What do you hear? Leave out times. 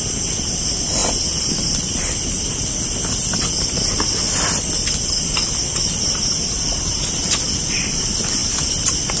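Steady high-pitched chorus of night insects, crickets among them, with scattered light clicks and taps here and there.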